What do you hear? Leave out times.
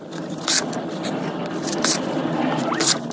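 Hand-stitching leather: needle and thread pulled through the leather, with the leather and fur rustling as they are handled. Faint, with many small sharp clicks scattered throughout.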